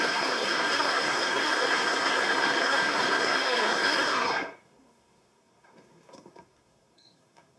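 Breville Barista Touch Impress's built-in conical burr grinder running steadily as it grinds coffee beans into the portafilter. Its pitch drops as the motor winds down, and it stops about four and a half seconds in. A few faint taps follow.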